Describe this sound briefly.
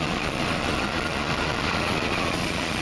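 Diesel engine of a heavy-haulage tractor unit running steadily under load as it slowly pulls a long modular trailer.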